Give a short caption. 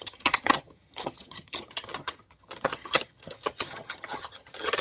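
Clear plastic clamshell packaging being pulled and torn open by hand along its perforations: irregular sharp crackles, clicks and snaps of stiff plastic.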